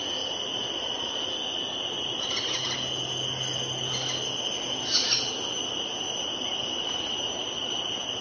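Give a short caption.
Steady high-pitched insect drone with a few brief faint bird chirps.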